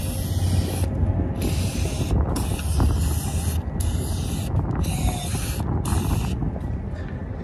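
Aerosol can of Fluid Film rust protection spraying through its thin extension straw in about five hissing bursts of roughly a second each, with a sharp click near the end.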